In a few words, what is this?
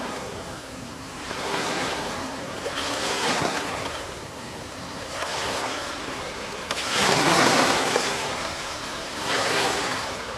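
waves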